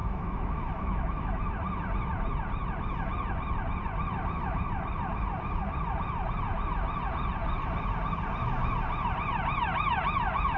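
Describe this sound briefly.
Emergency vehicle siren.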